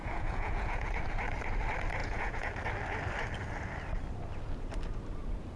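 Shimano SLX baitcasting reel whirring with fine rapid ticking for about four seconds, then stopping, leaving only a few faint ticks. Low wind rumble on the microphone runs underneath.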